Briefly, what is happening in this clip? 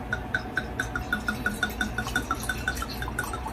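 Red wine glugging out of a bottle into a glass.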